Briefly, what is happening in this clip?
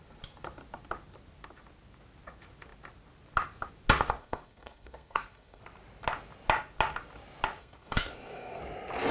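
Scattered clicks and knocks of a small driver working the screws of a clear acrylic 3D printer frame.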